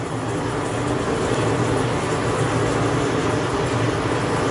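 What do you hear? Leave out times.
Forge blower forcing air into a small coal fire: a steady rushing noise with a low hum, even throughout, as the fire runs hot enough to bring a thin steel bar to yellow heat.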